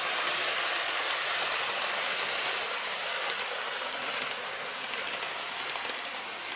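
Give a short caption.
Model trains running on a layout: a steady high-pitched whirring hiss of the small motors and wheels on the track.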